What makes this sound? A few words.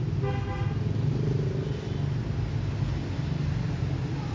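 vehicle horn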